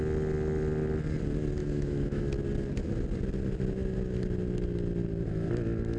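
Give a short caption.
Bored-up Yamaha Jupiter MX (177 cc, 62 mm piston) single-cylinder four-stroke engine running under way.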